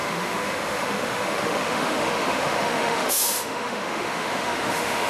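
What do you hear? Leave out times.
Hong Kong MTR Light Rail car running slowly along the platform, giving a steady rolling and running noise.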